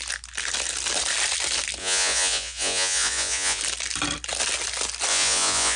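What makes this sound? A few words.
plastic bag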